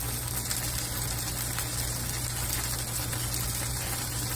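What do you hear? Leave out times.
Yellow squash and onions frying in oil in a skillet: a steady sizzling hiss as they brown.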